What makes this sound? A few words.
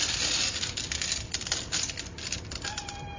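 rattle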